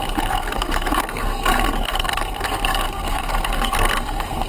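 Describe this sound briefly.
Mountain bike rolling along a rough dirt forest track, with steady rolling and rattling noise from the bike. A few sharp knocks come from bumps.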